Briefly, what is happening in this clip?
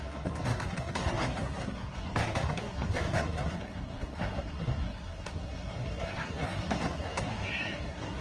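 Dump truck tipping its load: soil and rocks sliding out of the raised body and clattering onto the ground with many knocks of stones, over the steady low rumble of the truck running.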